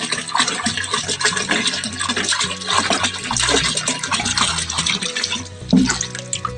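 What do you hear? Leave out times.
Water poured from a plastic jerrycan into a large basin already full of water.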